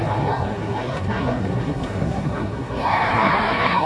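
A loud, drawn-out bleat-like call, about a second long, about three seconds in, over voices in the background.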